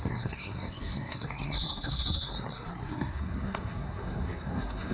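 A songbird sings one high phrase: a run of quick falling notes, then a fast rattling trill, ending with a few short notes about two and a half seconds in.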